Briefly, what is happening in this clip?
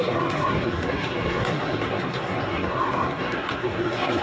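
A steady mechanical hum with several held tones, with a few sharp clicks and smacks of people chewing food eaten with their hands.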